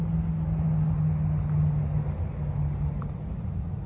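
Diesel truck engine idling, a steady low hum.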